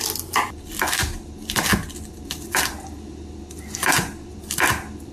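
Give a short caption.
Chef's knife cutting green chili peppers on a wooden cutting board.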